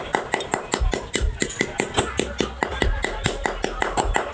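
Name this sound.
hammer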